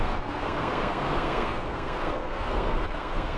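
Wind buffeting the microphone: a loud, gusty rumble over a steady rushing noise.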